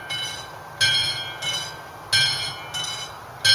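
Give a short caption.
Mechanical bell of an AŽD 71 level-crossing warning device ringing in a steady, even rhythm of strikes. The crossing is activated, warning of an approaching train.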